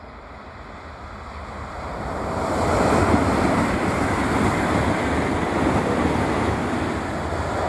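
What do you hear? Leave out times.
Frecciarossa 1000 high-speed electric train passing at speed.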